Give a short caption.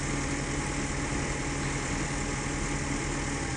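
Cummins B3.3 four-cylinder diesel engine of a backhoe loader running steadily near idle, with its note wavering slightly now and then as the hydraulics move the backhoe arm.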